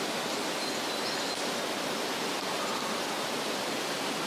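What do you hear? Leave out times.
Steady, even rushing outdoor nature ambience, with faint short high chirps now and then.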